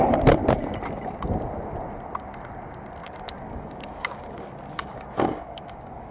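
Aftermath of a motorcycle hitting a car on a wet road. The downed bike and its camera give a sharp knock about half a second in, and the scraping noise dies away over the next second or two. After that comes a steady low background with scattered clicks and a dull thump about five seconds in.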